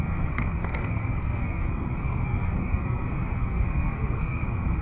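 Steady low background rumble with a faint, steady high-pitched tone over it, and two faint clicks about half a second in.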